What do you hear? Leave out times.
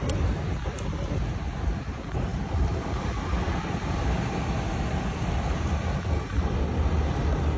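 Steady low outdoor rumble.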